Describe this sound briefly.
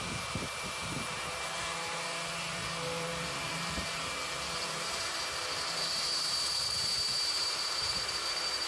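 Electric plunge router running steadily as it cuts into the wooden top of a cable spool, a continuous motor whine with a hiss.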